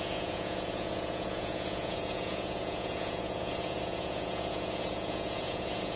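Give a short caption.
150 W CO2 laser cutting machine running while it cuts wood: a steady hum of fans and pumps with an airy hiss.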